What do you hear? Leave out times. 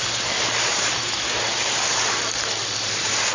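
Insects trilling steadily in a high, rapidly pulsing chirr with short breaks, with a few faint footsteps.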